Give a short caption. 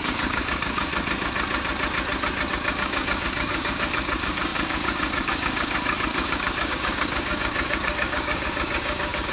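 Small engine of a homemade mini tractor running steadily as the tractor is driven.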